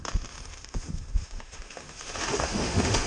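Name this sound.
chainsaw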